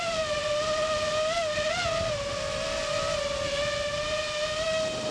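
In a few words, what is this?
quadcopter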